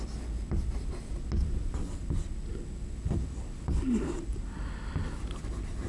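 Chalk writing on a chalkboard: several sharp taps of the chalk striking the board, spaced irregularly, with faint scratching of chalk between them.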